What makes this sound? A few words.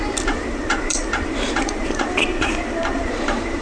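ticking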